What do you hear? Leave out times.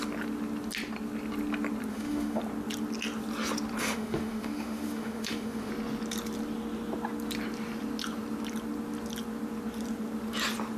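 Close-miked chewing and biting into tender, gelatinous stewed pork trotter (balbacua) eaten by hand, with irregular wet mouth clicks and smacks.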